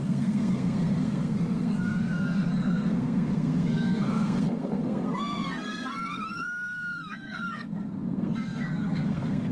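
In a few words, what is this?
ride screams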